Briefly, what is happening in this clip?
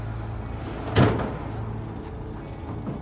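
A truck engine idles steadily underneath.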